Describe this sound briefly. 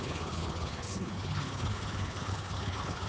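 Small engine of a zero-turn riding lawn mower running steadily as it drives across a lawn, towing a cart.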